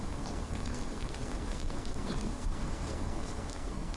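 Chihuahua licking and nibbling close up: an irregular run of small wet clicks and smacks from its mouth.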